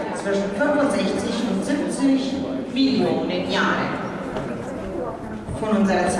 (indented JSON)
{
  "title": "Parco Regionale di Porto Conte, Alghero Sassari, Italy - Neptune's Grotto",
  "date": "2005-07-07 22:05:00",
  "description": "One afternoon we took the 600 and something steps down the side of a cliff to visit Grotta di Nettuno, a beautiful but crowded cave. I hoped to get some recordings of natural reverb but instead recorded The Cave MC who walked around with a wireless mic and detailed the history.",
  "latitude": "40.56",
  "longitude": "8.16",
  "altitude": "2",
  "timezone": "Europe/Rome"
}